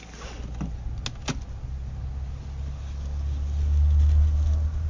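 Two sharp clicks about one and a half seconds in as a polyurethane-foam beehive lid is lifted off, over a steady low rumble that swells to its loudest around four seconds in.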